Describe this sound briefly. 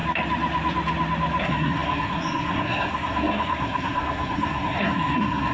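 Cat 320 hydraulic excavator's diesel engine running steadily as the machine tracks down off a lowboy trailer, with a rapidly pulsing high-pitched beep from its travel alarm. A few sudden clanks of the steel tracks on the trailer.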